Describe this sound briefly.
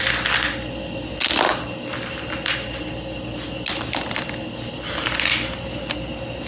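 Small plastic toy animal figures being rummaged through by hand: scattered sharp clacks as they knock together.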